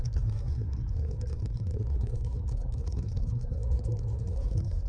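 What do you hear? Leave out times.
Steady noise of a vehicle on the move: a heavy low rumble, like wind on the microphone, over a steady mechanical hum, with no clear changes.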